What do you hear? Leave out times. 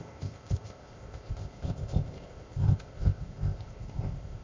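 Kitchen knife sawing through a whole pineapple on a plastic cutting board: about four short spells of rasping back-and-forth strokes, with light knocks of the fruit and knife on the board in between.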